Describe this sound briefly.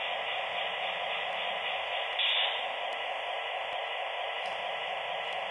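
Steady hiss like radio static.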